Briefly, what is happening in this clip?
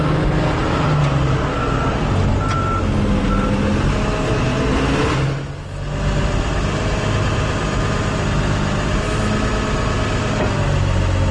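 Heavy diesel engine running.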